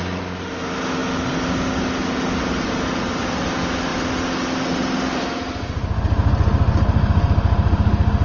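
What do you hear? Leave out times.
Machinery running in edited-together clips.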